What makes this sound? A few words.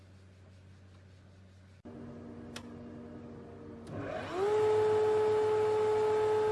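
router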